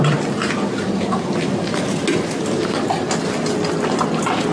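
Dogs eating dry food from metal bowls: scattered, irregular clicks and crunches of kibble and bowls being nosed.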